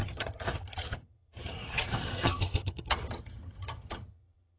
Sound effects > Other mechanisms, engines, machines
U-matic VTR tape insert sound
Sound of a Sony VO-5630 U-matic tape recorder cassette intake. At the very start of the sound you can hear the cassette being inserted then shortly after the front loading mechanism takes the cassette inside the machine. Recorded with a Zoom H1n.
broadcast, cassette, factory, industrial, machine, machinery, mechanical, motor, noise, old, tape, u-matic, umatic, vcr, vhs, vtr